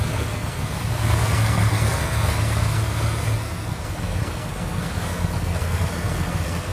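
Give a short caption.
Motorboat engine running under way, with rushing wind and water noise over a strong low hum.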